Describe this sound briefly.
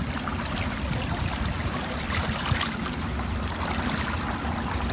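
Small waves lapping and trickling against a stony lakeshore: a steady soft wash of water with a low rumble underneath.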